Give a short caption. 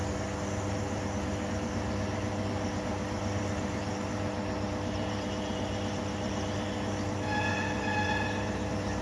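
Steady low electrical hum of high-voltage substation equipment, a drone with evenly spaced overtones typical of a power transformer on a 50 Hz grid. A few brief high-pitched calls sound over it.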